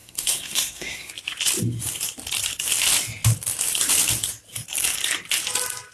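Thin plastic sheet crinkling and rustling under a wooden rolling pin as it is rolled back and forth in repeated strokes over a sheet of warm sesame seeds bound in jaggery syrup.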